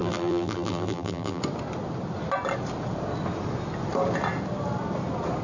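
Clinking and clattering of metal dishes and utensils over a steady background hum, with two louder metallic clanks about two and a half and four seconds in.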